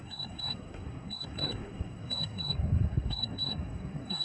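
Drone remote controller beeping: short high-pitched double beeps, about one pair a second, the alert that Return-to-Home is under way. A faint low rumble runs underneath.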